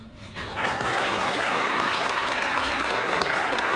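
Audience applauding, many hands clapping together. It starts about half a second in, swells within a second, then holds steady.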